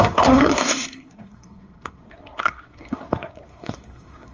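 A car tyre crushing a plastic rainbow spring toy: about a second of loud crackling and crunching as the coils snap under the wheel. A few faint, separate clicks and pops follow.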